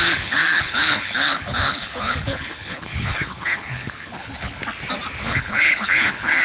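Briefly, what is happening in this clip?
A large flock of domestic ducks quacking in bursts of repeated calls.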